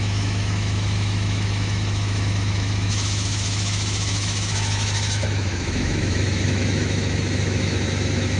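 Engine running steadily, driving the transfer pump that fills the tractor tire with beet-juice ballast. It cuts off abruptly near the end.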